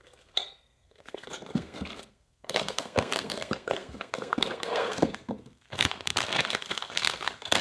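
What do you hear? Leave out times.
Cardboard box and clear plastic packaging being opened and handled by hand: irregular crinkling and rustling in bursts with short quiet pauses, busiest in two long stretches.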